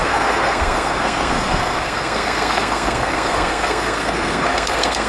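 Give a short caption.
Steady low running noise of a slowly approaching narrow-gauge train, the locomotive being towed rather than running under its own steam.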